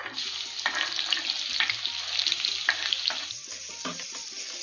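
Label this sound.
frying onion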